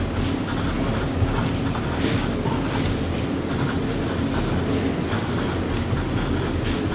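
Pen writing on paper: faint, light scratching strokes.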